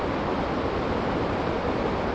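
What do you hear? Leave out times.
A steady rushing noise outdoors.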